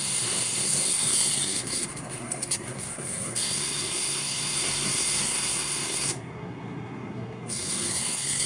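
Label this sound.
tattoo machine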